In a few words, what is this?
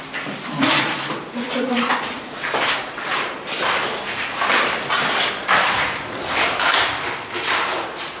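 footsteps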